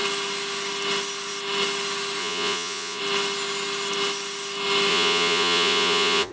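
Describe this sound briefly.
A few sharp clicks and knocks as a boring-bar holder is fitted to a quick-change toolpost.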